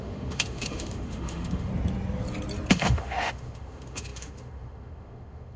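A clunk right at the start as the rear door of an SUV is opened, then scattered small clicks and rattles from handling inside the cabin, with a louder knock and brief rattle a little over two and a half seconds in.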